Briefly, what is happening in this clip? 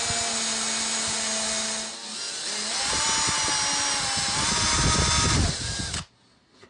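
Electric hand drill boring into the edge of a plywood piece: a short burst, a brief stop.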